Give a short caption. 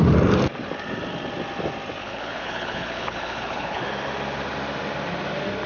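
VW Crafter camper van's diesel engine pulling uphill, heard inside the cab.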